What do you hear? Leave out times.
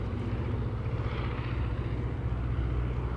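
Focke-Wulf Fw 44 J Stieglitz biplane's seven-cylinder Siemens-Halske Sh 14 radial engine and propeller droning steadily in flight.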